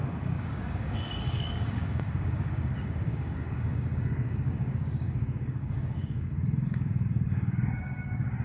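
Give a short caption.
Natural outdoor ambience: a steady low rumble under faint insect trills pulsing quickly and evenly, with a few short bird chirps scattered through it.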